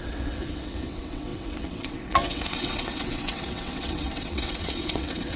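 Bacon fat sizzling in a frying pan. The sizzle is faint at first, then after a short metallic clink about two seconds in it becomes a louder, steady fizzing.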